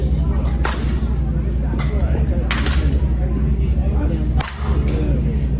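Softball bat striking softballs in a batting cage, three sharp hits about two seconds apart, one per swing, over a steady low hum.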